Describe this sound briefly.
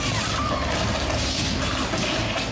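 Young kittens mewing.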